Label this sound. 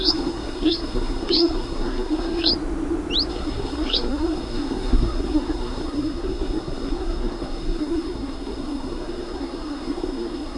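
bird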